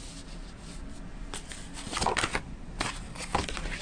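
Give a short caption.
Tarot cards being shuffled by hand: a run of soft card-on-card clicks and riffling.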